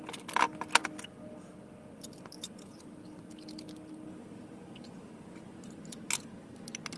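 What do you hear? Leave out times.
Light clicks, taps and rustles of handling: a paper pour-over filter bag being fitted on a metal tumbler and the metal pot's wire handle being taken up.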